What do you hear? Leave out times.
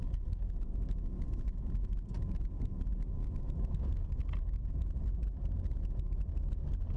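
Car driving on a dirt road, heard from inside the cabin: a steady low rumble of tyres and engine with small rattles and knocks.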